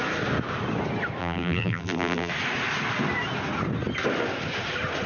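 Broiler chickens flapping and tumbling down a metal loading chute into transport crates: a loud, dense clatter of wings and thumps on metal, with a few short squawks.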